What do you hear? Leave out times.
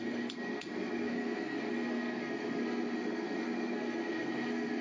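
Light hammer taps on steel shackle hardware.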